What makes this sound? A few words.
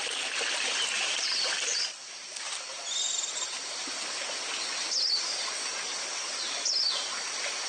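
dripping water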